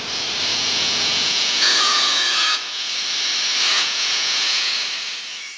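Electric angle grinder cutting into a car's sheet-steel body panel: a steady high-pitched hiss with a brief whine about two seconds in, dropping away near the end.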